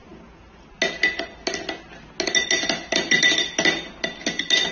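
Metal spoon clinking and scraping against a ceramic bowl while stirring milk into chocolate syrup. The taps start about a second in, come a few at a time, then run quick and many from about halfway.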